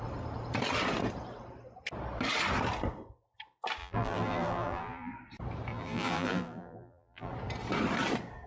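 Garden shovel scooping loose soil mix and tossing it into a planting hole, shovelful after shovelful: a scrape and a scattering thud about every one and a half seconds.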